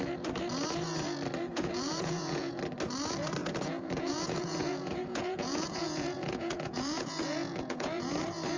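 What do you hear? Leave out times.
Nissan 350Z V6 engines held on a two-step launch limiter: rapid crackling and banging from the exhausts while the revs bounce up and down over and over.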